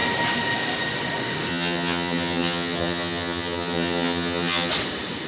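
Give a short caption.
Container freight train hauled by a Bombardier Traxx E494 electric locomotive passing at speed: a steady rumble of wheels on rail, with many clicks from wheels over rail joints.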